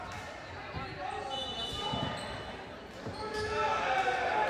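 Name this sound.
gym voices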